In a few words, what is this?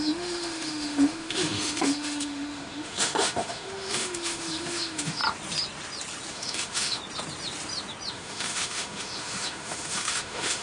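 knife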